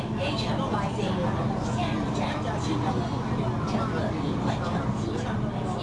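Steady running rumble of an MTR Tung Chung Line K-Train heard from inside the carriage, with voices talking over it throughout.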